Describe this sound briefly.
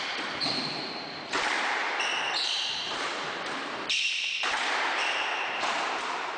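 Squash rally.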